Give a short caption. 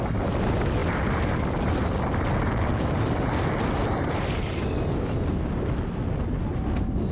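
Steady wind rush on the microphone of a bicycle descending a paved road at speed.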